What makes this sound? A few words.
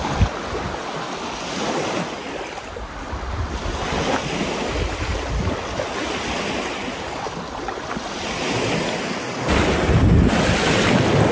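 lake waves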